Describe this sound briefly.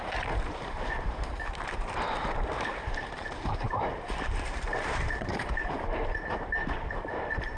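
Footsteps through dry leaf litter and branches brushing against clothing as someone pushes through dense scrub.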